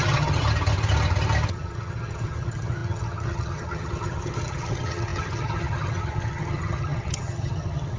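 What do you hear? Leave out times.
MerCruiser 4.3 V6 inboard engine of a bowrider starting and running on the trailer, after some scattered clicks and knocks.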